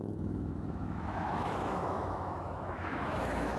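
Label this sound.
car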